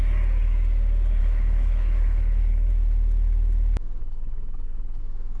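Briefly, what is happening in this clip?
Cab-interior noise of a 2-ton truck on the move: a loud, steady low rumble of engine and road.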